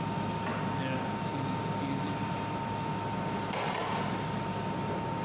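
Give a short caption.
A few light metallic clinks from hands working around a hand-cranked flywheel meat slicer and its tray.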